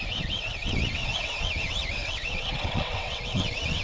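Wind buffeting the microphone and water slapping against the hull of a small fishing boat under way on a lake, with a steady high warbling whine running underneath.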